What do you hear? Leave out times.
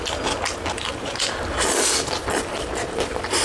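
Close-up eating sounds: cutlery clinking and scraping on dishes, mixed with bites and chewing, as many short sharp clicks throughout.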